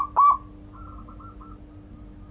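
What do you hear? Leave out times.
Zebra dove (perkutut) cooing: three loud phrases, each a quick run of rolling, staccato coos, with softer coos in between.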